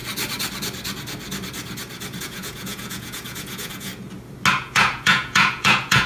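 Fresh unpeeled ginger root being grated on a long stainless rasp grater: a quick, even run of light scraping strokes. Near the end come five sharp knocks, the grater tapped on the wooden cutting board.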